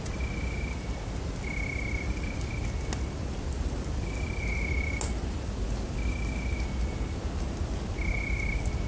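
Night camping ambience: a short steady-pitched chirping call repeating about every two seconds over a low steady rumble, with a few faint crackles from a campfire and one sharp snap about four and a half seconds in.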